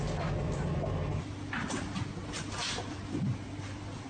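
A few light, sharp knocks and taps in quick succession, after a faint steady hum that cuts off about one and a half seconds in.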